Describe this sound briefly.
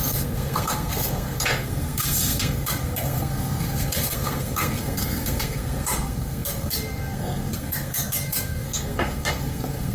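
Metal spatulas clanking and scraping on a steel hibachi griddle as fried rice is stirred and tossed, with many sharp, irregular clacks over a steady sizzle of food frying on the hot plate.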